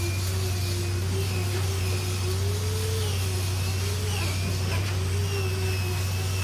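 A concrete boom pump truck's engine running steadily as a deep drone, with a whine above it that wavers in pitch.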